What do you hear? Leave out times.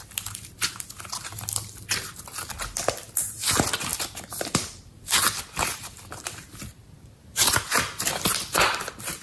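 Slime mixed with clay being squeezed, pressed and stretched by hand: a steady stream of small sticky crackles and clicks.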